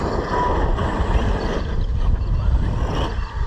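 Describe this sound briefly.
Arrma Kraton 8S RC car's brushless motor whining in short bursts as it is driven hard over dirt jumps, over a steady rush of wind noise on the microphone.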